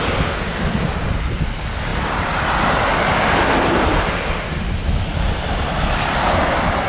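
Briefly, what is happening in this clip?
Small waves breaking and washing up a sandy beach, with wind buffeting the microphone as a low rumble.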